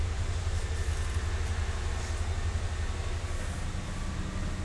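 Inside the passenger cabin of a MAZ-105 diesel city bus under way: a steady low engine and drivetrain rumble, with a somewhat higher engine note coming in a little past halfway.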